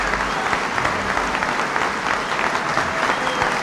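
A large crowd applauding, steady dense clapping that keeps on without a break.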